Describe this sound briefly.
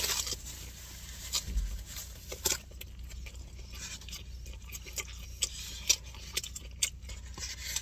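Foil-and-paper food wrapper crinkling and rustling in scattered short crackles as a grilled chicken wrap is unwrapped, handled and bitten into.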